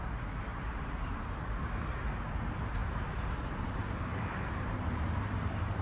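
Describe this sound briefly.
Low hum of motor vehicles, swelling and shifting in pitch a few times, over steady outdoor background noise.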